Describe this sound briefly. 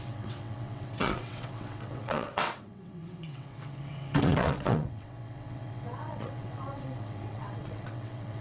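Plywood pieces knocked against and set down on a table saw.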